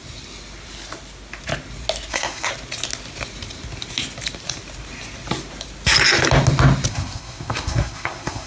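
Plastic Play-Doh Can Heads pieces being handled and fitted onto a dough can: scattered small clicks and taps, then a louder rustling scrape a little past the middle, followed by a few more clicks.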